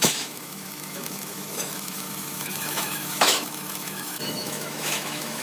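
Steel fabrication shop noise: three sharp metal knocks, the loudest near the end, with a few lighter taps between, over a steady hiss and a low machine hum.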